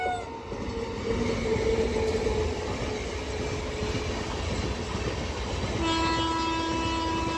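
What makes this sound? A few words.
passenger train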